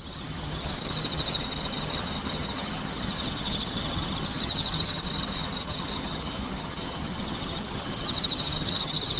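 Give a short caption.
Autumn insects singing at night: one continuous, high-pitched trill holds steady throughout.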